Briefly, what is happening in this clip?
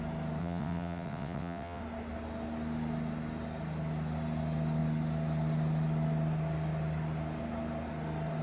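Traffic on a busy city avenue: a steady low hum of cars and other vehicles going by, swelling and easing gently as they pass.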